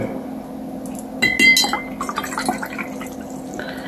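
A paintbrush being rinsed in a glass water jar: one sharp clink of the brush against the glass with a brief ring about one and a half seconds in, then a few lighter taps and small water sounds.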